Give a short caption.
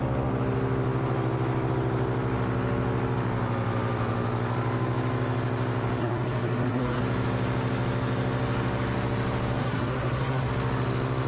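Paramotor engine running steadily under power, heard from on board, its pitch shifting slightly a few times.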